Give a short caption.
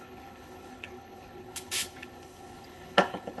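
Urban Decay All Nighter setting spray misted onto the face from its pump bottle.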